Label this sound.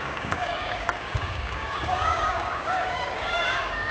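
shouting voices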